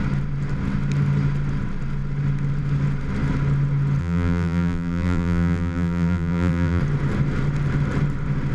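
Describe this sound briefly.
A vehicle's engine runs at a steady cruise, heard with road noise from a camera on the hood; the drone holds an even pitch throughout.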